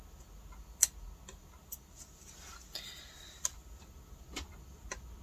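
A few faint, irregular clicks of a pointed weeding hook picking small waste pieces of heat transfer vinyl off its carrier on a cutting mat, over near silence.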